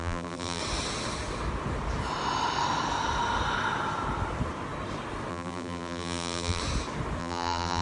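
A woman breathing deeply twice, each time a short inhale followed by a longer, slower exhale.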